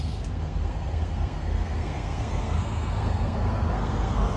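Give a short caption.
Low, steady diesel rumble of EMD GP39-2 locomotives, whose turbocharged twelve-cylinder engines sit waiting on the line.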